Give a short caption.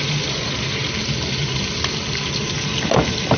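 Chopped tomatoes and green chillies sizzling steadily in hot oil in an aluminium pressure cooker, while a spoon stirs the mixture and clinks against the metal pot now and then.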